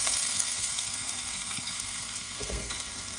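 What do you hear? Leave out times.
Raw pork cubes sizzling in hot oil in a nonstick wok.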